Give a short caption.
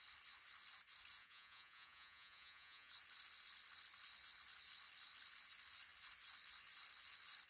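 Black redstart nestlings begging.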